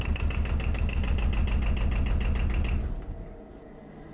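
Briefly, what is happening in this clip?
Arctic Cat 700 Diesel ATV's two-cylinder diesel engine running with a fast, even clatter.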